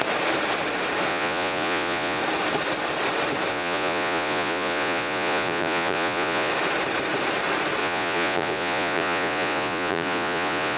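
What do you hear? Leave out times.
Glider launching and climbing: clicks and rattles during the ground roll.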